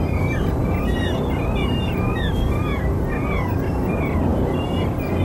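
Many birds calling at once: short, overlapping yelps and chirps over a steady low rumble.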